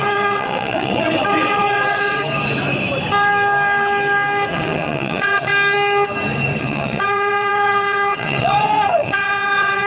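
A horn sounding one steady note in repeated long blasts, each about a second long, six times, over the noise of a crowd's voices.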